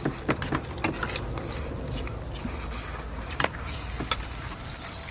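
Irregular clicks and knocks of eating: spoons and forks tapping and scraping on plates of fried chicken wings and rice, over a steady background hiss.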